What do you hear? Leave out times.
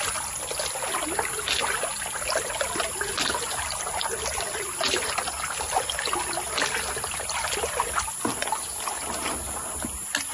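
Water sloshing and splashing as a gold pan is swirled, tilted and dipped in a shallow stream to wash sediment off.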